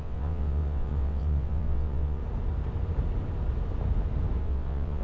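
Van driving slowly over a rough dirt road: a steady low rumble of tyres and engine.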